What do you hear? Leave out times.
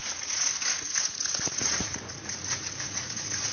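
Thin plastic bag crinkling and rustling as hands pull it open and handle the frozen waffles inside, with a few sharper crackles.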